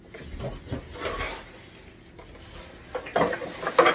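Thin plastic bag rustling and crinkling as it is handled, with light knocks from an object being lifted out. The sharpest crinkling comes near the end.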